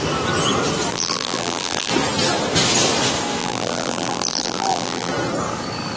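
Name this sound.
ambience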